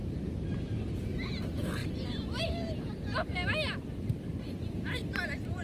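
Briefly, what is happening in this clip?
Steady low rumble of wind on the microphone and beach surf.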